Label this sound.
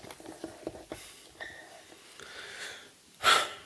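breathing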